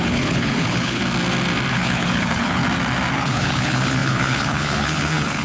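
Several youth racing ATVs (quad bikes) running at high revs as they race, their engines rising and falling in pitch.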